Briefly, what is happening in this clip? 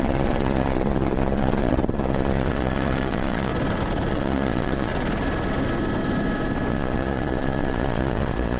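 Helicopter in flight heard from inside its open-sided cabin: a loud, steady rush of rotor, engine and wind noise with thin high whines running through it.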